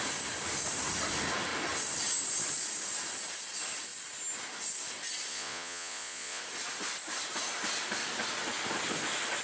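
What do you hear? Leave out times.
Loaded coal train's open-top coal cars rolling past at speed, a continuous rumble and clatter of steel wheels on rail with a steady high-pitched squeal from the wheels.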